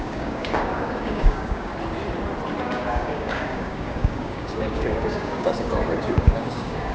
Mackintosh-Corry Hall, Kingston, ON, Canada - Mac-Corry Hall, Student Street
Please refer to the audio file for names of the location and the recordist. This soundscape recording is part of a project by members of Geography 101 at Queen’s University.
20 March 2018, 09:44